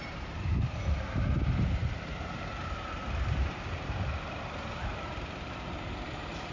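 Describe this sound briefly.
City street traffic: vehicles passing in a steady wash of noise, with a few low gusts of wind buffeting the microphone.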